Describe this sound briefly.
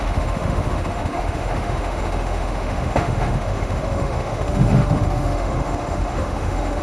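Side-loader garbage truck running while its automated arm lifts and empties a wheelie bin. Several sharp clunks from the arm and bin.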